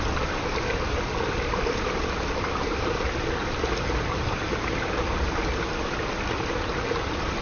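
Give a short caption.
Small mountain stream running, a steady, unbroken rush and babble of water.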